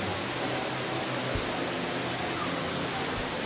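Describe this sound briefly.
Dubai Mall's multi-storey indoor waterfall.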